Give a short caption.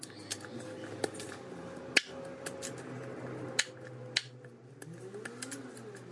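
Chef's knife chopping a peeled tuber on a bamboo cutting board.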